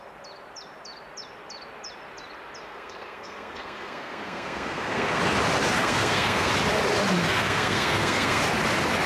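ICE high-speed electric train passing at speed. Its rushing noise swells from about four and a half seconds in and stays loud, with a regular pulsing about twice a second as the carriages go by. Before it arrives, a bird sings a quick run of about ten falling notes.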